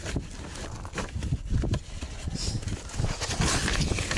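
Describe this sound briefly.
Footsteps on desert dirt and gravel, with irregular low thumps and rustling from people moving about.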